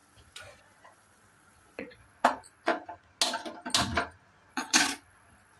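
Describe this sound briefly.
A run of sharp, irregular clicks and metallic clanks: a hand-held spark lighter at a gas stove burner and an aluminium pot knocking onto the stove's grate.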